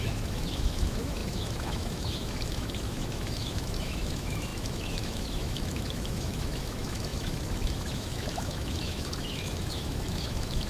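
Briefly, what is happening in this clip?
Steady running water of a backyard pond, trickling and pouring, with faint scattered small ticks over it.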